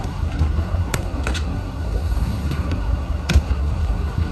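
Screwdriver unscrewing the black carbon-brush holders on a core drill's motor housing, a handful of sharp, irregular clicks from the tool on the parts over a steady low hum.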